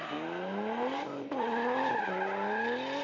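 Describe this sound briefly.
Turbocharged BMW E36 drift car's M50 straight-six revving hard, its pitch rising and falling as the throttle is worked.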